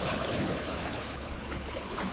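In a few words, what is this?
waves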